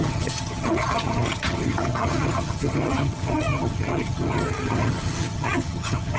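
Newborn Labrador puppies nursing, making faint scattered short squeaks and grunts, with a soft knock right at the start.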